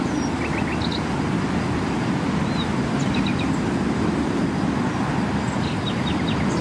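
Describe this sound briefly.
Outdoor ambience: small birds chirping in short quick runs of high notes, several times, over a steady low rumbling noise.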